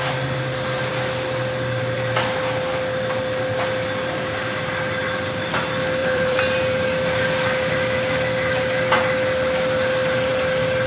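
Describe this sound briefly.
Commercial drum coffee roaster running late in the roast: beans tumbling and hissing in the rotating drum over a steady machine hum, with a few light clicks and knocks.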